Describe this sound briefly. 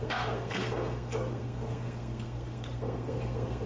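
Irregular light clicks and clinks of tableware being handled at a dining table, over a steady low hum.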